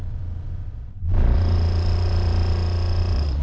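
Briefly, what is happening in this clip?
Deep, steady bass rumble from a movie soundtrack played through home-theater subwoofers.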